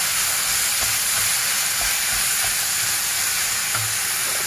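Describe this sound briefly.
Minced meat and diced carrot sizzling steadily in a frying pan as they are stirred with a wooden spatula.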